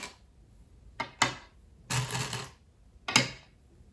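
Go stones clicking faintly: a hand picking stones out of the bowls and setting them down on the board, several separate clicks about a second apart, with a short rattle of stones in a bowl around two seconds in.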